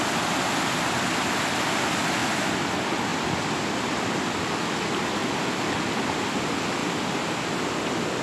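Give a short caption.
Muddy floodwater of a swollen creek rushing across a paved road and tumbling off its edge in rapids: a loud, steady rushing of water. The creek is in flood and overtopping the road.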